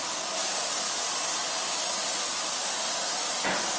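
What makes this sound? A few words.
sledgehammer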